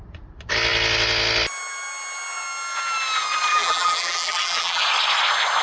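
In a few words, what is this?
air compressor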